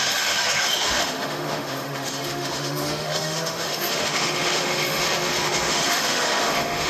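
Car engines idling, a low hum that rises slightly in pitch about three seconds in, under a steady rough hiss.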